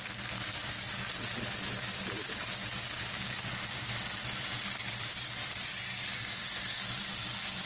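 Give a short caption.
Hamburg steak patties sizzling steadily in a frying pan, their fat and juices spitting, with a low steady hum underneath.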